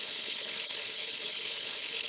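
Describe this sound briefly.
Small electric motor driving a homemade PVC model gearbox and drivetrain, running steadily with a high whine and gear rattle.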